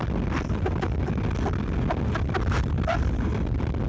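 Wind rushing over the microphone on a moving motorcycle, over the steady low rumble of the engine and tyres, with a few short faint sounds above it.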